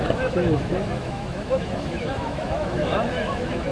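Indistinct, overlapping voices of rugby players and spectators calling and talking across the field, none of them close.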